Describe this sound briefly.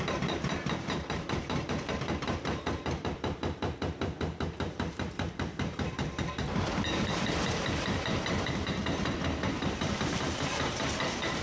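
Hydraulic breaker hammer on a Liebherr R936 excavator pounding concrete in a fast, even rhythm of blows.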